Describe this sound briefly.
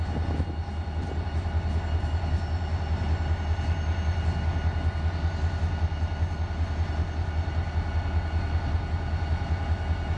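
Diesel locomotive CSX 6142 idling loudly with a steady low throb, while the cars of a mixed freight train roll past on the next track.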